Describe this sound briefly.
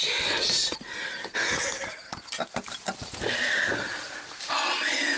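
A man talking close to the microphone, his words not made out.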